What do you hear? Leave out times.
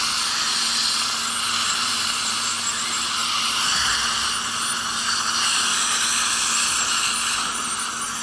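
Dental scaling with an ultrasonic scaler and suction running: a steady hiss of suction and water spray, with a steady low hum underneath.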